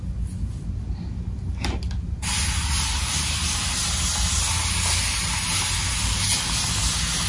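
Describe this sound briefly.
Spray bottle misting a section of hair.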